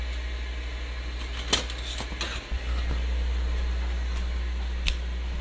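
A few sharp metal clicks and clinks as kitchen tongs are picked up and handled, over a steady low hum.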